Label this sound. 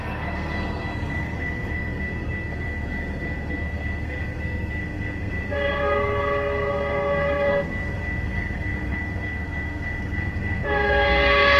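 train horn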